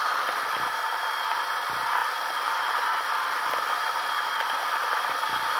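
Rechargeable USB electric coffee grinder running steadily, grinding a small load of about two tablespoons of coffee beans; quite quiet, not too noisy.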